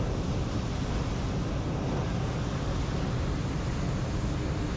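Hot air balloon's propane burner firing: a steady, loud rushing blast of flame with no break.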